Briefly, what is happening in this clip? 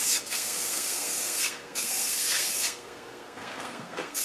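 Aerosol can of black spray paint hissing in a series of bursts as light coats go onto a starter motor housing.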